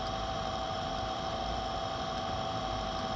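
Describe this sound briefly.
Steady electrical hum and hiss with a few faint, constant high whining tones.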